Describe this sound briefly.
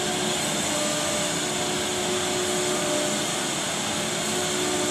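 Multi-head CNC wood router with an air-cooled spindle cutting short slots in a cabinet board, a steady high whine over the rush of the dust extraction.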